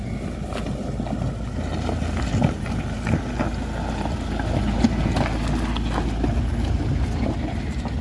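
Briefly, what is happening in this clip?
A Mahindra Scorpio's engine running low as the SUV crawls over loose river stones.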